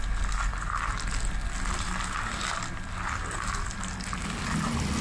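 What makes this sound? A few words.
food preparation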